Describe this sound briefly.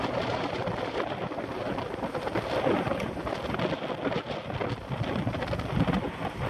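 Heavy wind noise buffeting a bicycle-mounted camera's microphone on a windy day, an uneven rumbling rush that rises and falls, as the bike rides at about 25 mph in a group of cyclists.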